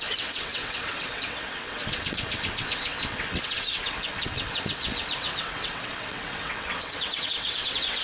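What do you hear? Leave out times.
A flock of great-tailed grackles calling: repeated bursts of fast, rattling chatter, coming in clusters again and again.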